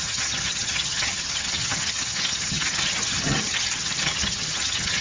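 Hot beef fat and oil sizzling steadily in an empty frying pan, with fine crackles.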